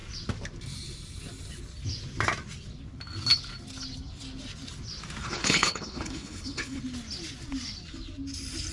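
Steel hand tools clinking and knocking against metal under a car, in a few separate sharp clicks with the loudest about five and a half seconds in, over a steady low background rumble.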